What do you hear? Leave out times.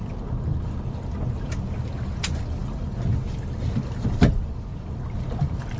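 Steady low wind and water noise around a small boat on the water, with a few light knocks.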